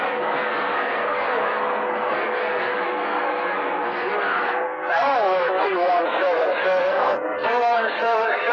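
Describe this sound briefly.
CB radio receiving skip on channel 28: several distant stations talking over one another through the receiver's speaker, hard to make out.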